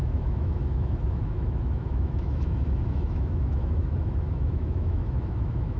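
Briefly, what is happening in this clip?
Toyota car cruising at highway speed, heard from inside the cabin: a steady, loud low rumble of road, engine and wind noise.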